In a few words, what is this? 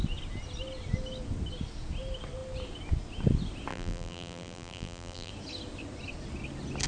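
bird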